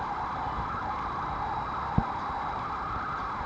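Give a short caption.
A steady chorus of buzzing insects in tropical vegetation.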